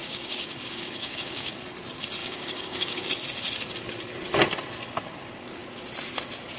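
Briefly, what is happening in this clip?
An aluminium plug being sanded by hand with a small abrasive block.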